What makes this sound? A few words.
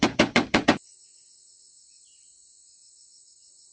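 bamboo strikes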